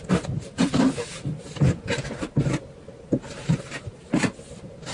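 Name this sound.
machine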